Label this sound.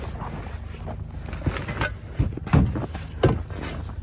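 muskrat carcasses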